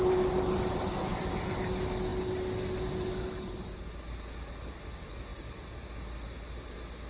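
Distant freight train with diesel locomotives running, a steady rumble with a steady hum over it. The hum fades out about four seconds in and a quieter rumble goes on.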